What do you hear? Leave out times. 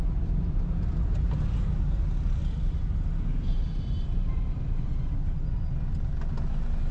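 Steady engine and road noise heard from inside a small Suzuki Mehran hatchback driving in city traffic.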